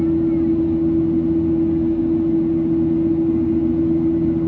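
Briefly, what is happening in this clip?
Cabin noise of a Boeing 737-800 in flight, heard from inside: a steady engine drone and airflow rush with a strong, unchanging hum.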